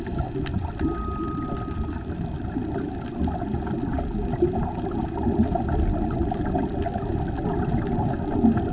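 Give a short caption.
Underwater noise picked up by a GoPro in its waterproof housing on a scuba dive: a steady low rumble with fine crackling.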